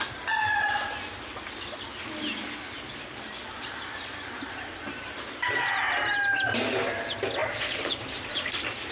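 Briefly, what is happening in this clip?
Free-range native chickens clucking and calling.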